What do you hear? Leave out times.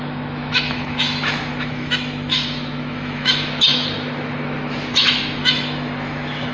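Zebra finch nestlings giving short, harsh, repeated calls in quick clusters, over a steady low hum.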